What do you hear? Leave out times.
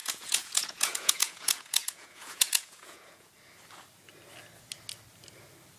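Toy guns firing.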